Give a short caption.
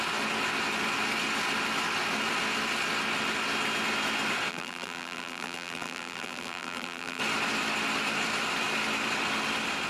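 Engine of an ЕДК-1000/1 railway crane running steadily under load while it hoists a derailed gondola car.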